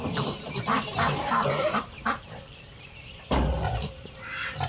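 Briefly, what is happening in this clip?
Farm animals calling now and then, short pitched calls that come in a few bursts.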